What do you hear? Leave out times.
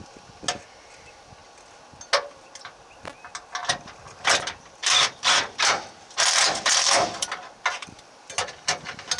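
Cordless impact wrench driving the mounting bolts of a new rear shock absorber.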